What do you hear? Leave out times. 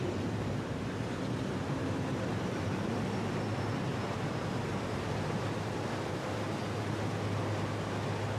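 Powerboat engines droning as boats run at speed through choppy water, over a steady wash of waves and wake spray.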